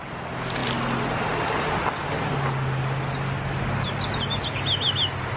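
Street traffic: a motor vehicle's engine grows louder as it passes, peaking in the middle, over a steady road-noise haze. A bird chirps a few times near the end.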